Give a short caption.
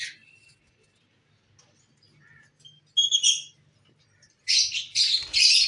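Caged lovebirds giving shrill chirps and squeaky chatter in short bursts, with quiet gaps between.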